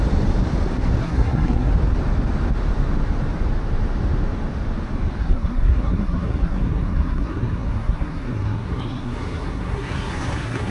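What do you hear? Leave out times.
Car driving on city roads.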